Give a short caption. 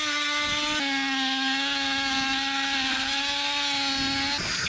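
Cordless drill running into a boat's timber deck.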